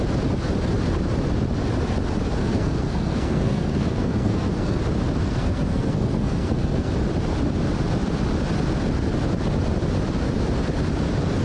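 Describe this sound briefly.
Wind noise on the microphone: a steady, unbroken low rushing.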